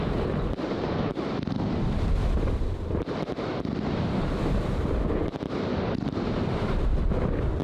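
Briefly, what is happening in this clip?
Luypaers Arabian Leopard 100-shot compound firework cake firing in a dense, unbroken barrage of launches and aerial bursts.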